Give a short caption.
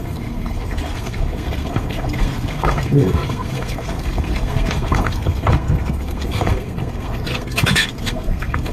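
Scattered clicks and knocks of hard plastic and metal parts as a pressure washer's motor and pump assembly is handled and seated in its plastic housing, with a faint steady hum underneath.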